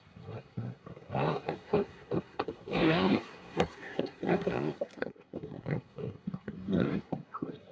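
Trials motorcycle engine blipped in short, sharp revs as the bike climbs over rocks, with knocks of tyres on stone. The biggest rev rises and falls about halfway through, and another comes near the end.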